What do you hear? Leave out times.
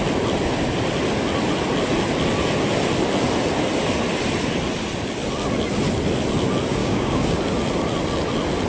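Ocean surf rolling in and washing up the beach, with wind on the microphone.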